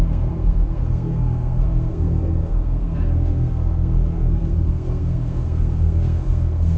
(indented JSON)
{
  "title": "Laboratooriumi Tn drain, Tallinn",
  "date": "2011-07-06 13:40:00",
  "description": "recording a drain on Laboratooriumi Street as part of the Drainscapes workshop during Tuned City Talllinn",
  "latitude": "59.44",
  "longitude": "24.75",
  "altitude": "25",
  "timezone": "Europe/Tallinn"
}